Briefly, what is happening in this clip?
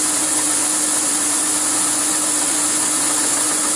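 MAHO MH700C CNC milling machine running steadily while milling a Hirth coupling, with a constant hum and hiss.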